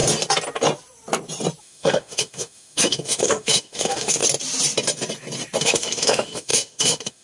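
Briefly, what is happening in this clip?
Rusty steel brake shoes, roller chain and bearings clanking and clinking against each other and the wooden bench as they are tipped out and sorted.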